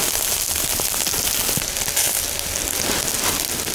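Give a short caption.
Chicken skin sizzling and crackling on a wire grill over charcoal, with many sharp pops of spitting fat.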